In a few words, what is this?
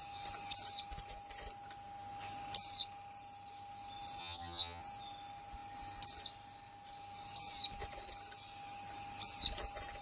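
white-eye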